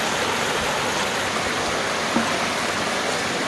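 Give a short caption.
Mountain stream rushing over a small cascade, a steady rush of water with a few faint knocks.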